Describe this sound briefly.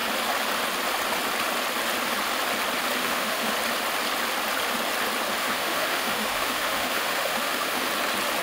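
Small woodland creek running over rocks in little cascades.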